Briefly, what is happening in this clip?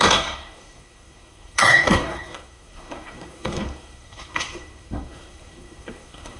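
Glass bottles clinking in a refrigerator door bin as the fridge is opened and bottles are handled: a few short ringing clinks.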